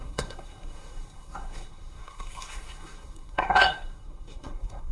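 Spatula stirring thick, wet gravy in an aluminium pressure cooker: squelching liquid sounds and soft scrapes, with a louder knock against the pot that rings briefly about three and a half seconds in.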